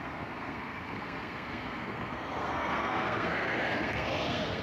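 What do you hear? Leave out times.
A vehicle passing close by.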